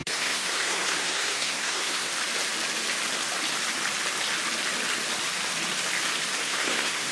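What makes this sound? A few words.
waterfall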